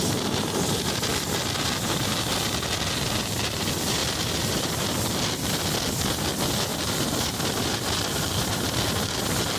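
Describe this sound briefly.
Cruise boat under way: a steady low engine drone over the loud rush of its churning wake.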